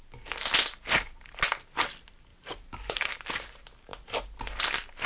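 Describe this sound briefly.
Hands kneading, squeezing and stretching a lump of thick slime.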